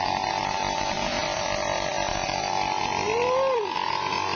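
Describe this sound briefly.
Stihl MS 381 two-stroke chainsaw running at speed, its engine note wavering as the throttle is worked.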